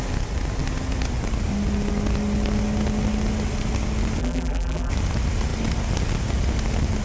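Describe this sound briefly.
Lotus Elise's four-cylinder engine under track driving, heard from the cockpit with wind and road noise.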